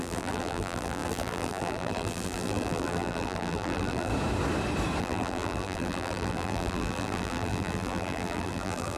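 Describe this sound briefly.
An R142 subway train pulls into the station.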